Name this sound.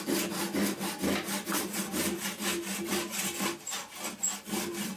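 hand saw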